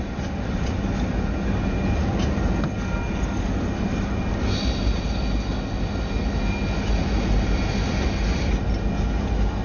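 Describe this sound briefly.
Freight cars of a manifest train rolling steadily past a grade crossing: a continuous heavy rumble of wheels on rail.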